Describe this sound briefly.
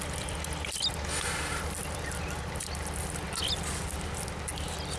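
Hands scooping wet mud from a hole, making scattered small squelches and clicks, with a few faint short chirps.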